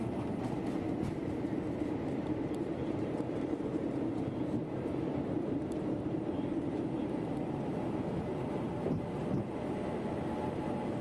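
Cabin noise of a Boeing 717 at takeoff thrust, heard from inside the cabin: the rear-mounted Rolls-Royce BR715 turbofans and rushing air make a loud, steady drone through the takeoff roll, lift-off and early climb.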